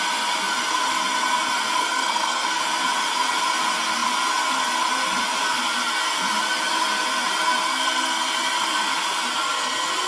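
Handheld vacuum cleaner running steadily, a constant motor whine over the rush of air.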